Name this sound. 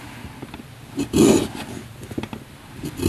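pencil sharpener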